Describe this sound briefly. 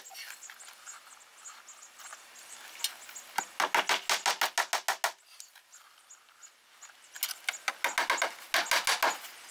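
Vinyl siding panel being handled and pressed into place, making about four short bursts of rapid clicking, with lighter scattered clicks and rustling in between.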